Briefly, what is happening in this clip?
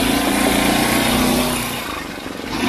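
Murray Kilowatt's 6.5 hp Tecumseh single-cylinder engine, governor removed, running under way.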